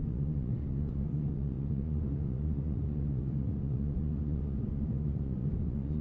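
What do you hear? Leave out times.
Steady, loud cabin noise of an Airbus A319 in its climb after takeoff, heard inside the cabin: the jet engines and rushing air form an even, unchanging low roar with no breaks.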